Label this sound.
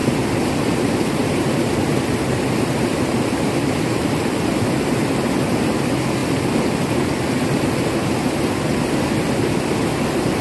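river rapids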